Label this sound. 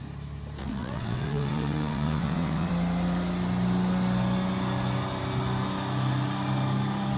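ATV engine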